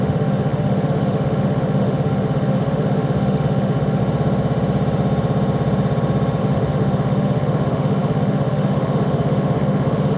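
A machine running steadily with a rapid, even pulse, like an engine idling. It stays unchanged throughout and cuts off suddenly at the end.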